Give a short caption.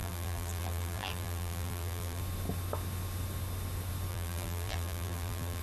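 Steady low electrical hum with a handful of brief, sharp clicks and taps scattered through it, from small objects being handled close to the microphone.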